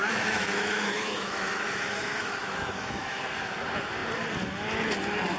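Several racing snowmobiles' engines revving hard, the pitch rising and falling as the sleds pass over the jumps.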